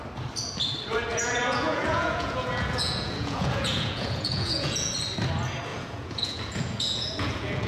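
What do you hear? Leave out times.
Basketball game in a gym with a hardwood floor: a ball bouncing, with indistinct voices of players and spectators, all echoing in the large hall.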